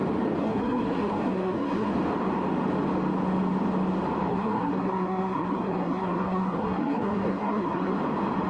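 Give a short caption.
Sanriku Railway 36-series diesel railcar running at speed through a tunnel, heard from inside the car: a steady, loud rumble of engine and wheels on rail with a constant low hum.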